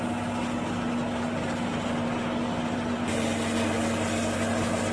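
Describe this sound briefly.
A Claas Jaguar 870 forage harvester runs steadily while chopping corn, with heavy diesel engine tones.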